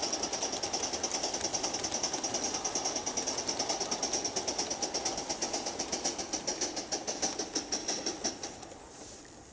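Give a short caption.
Aster gauge 1 live-steam model of a Pennsylvania K4 steam locomotive running under load, its exhaust beats coming so fast they merge into a rapid, even chatter with a steady hiss.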